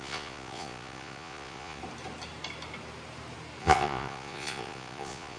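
Wrench and bolt clinking on the driveshaft flange of a pickup as its bolts are taken out, with light clicks and one sharp metal clank about three and a half seconds in, over a steady low hum.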